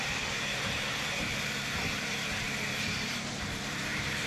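Milking parlour machinery running steadily, the milking units attached to a cow's udder: a constant low hum under an even hiss.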